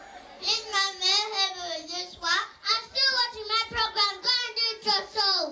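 A young child singing solo into a microphone in one high voice, starting about half a second in.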